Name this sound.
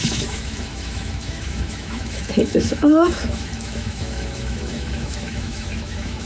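faucet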